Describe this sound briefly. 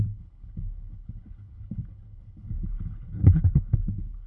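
Water lapping and splashing against a kayak hull, with scattered sharp knocks and clicks on the boat.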